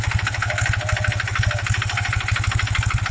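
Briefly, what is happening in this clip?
Captain 250 DI mini tractor's diesel engine running steadily while cultivating the soil, a fast, regular chugging beat.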